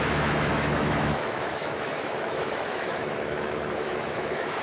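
Small motorcycle engines running at speed, with heavy wind rush on the microphone. A steady engine note drops away about a second in, as if the throttle is closed, leaving mostly wind and road noise.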